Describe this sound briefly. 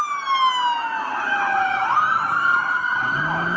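Police car siren.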